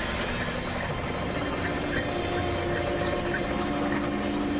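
Deck winch on a fishing boat running steadily as it hauls in rope, its motor humming with a slight change in pitch about two seconds in.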